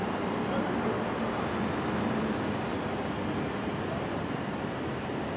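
Steady rumble and hiss of vehicle and street noise, with no sudden sounds.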